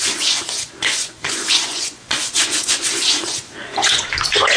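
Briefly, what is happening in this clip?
Wet hands rubbing pre-shave into a stubbled face: a run of quick, repeated rubbing strokes with a few short pauses.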